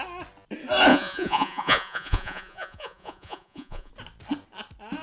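A man coughing and gagging into a plastic bucket on a mouthful of canned escargot, the loudest fit about a second in, while another man laughs hard.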